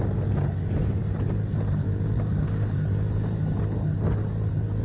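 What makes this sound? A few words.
motorcycle engine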